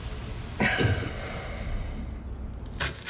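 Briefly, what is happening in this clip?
Kitchen knife chopping food on a wooden cutting board.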